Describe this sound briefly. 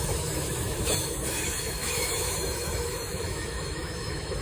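Avanti West Coast passenger train running past close by, its coaches making a steady rumble and hiss of wheels on rail.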